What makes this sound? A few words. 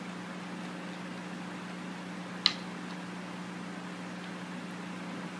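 sauce bottle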